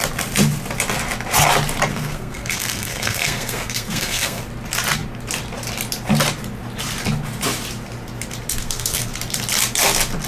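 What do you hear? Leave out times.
Plastic wrapping and foil trading-card packs crinkling and tearing as a card box is unwrapped and a pack is ripped open. The crackling comes in irregular handfuls.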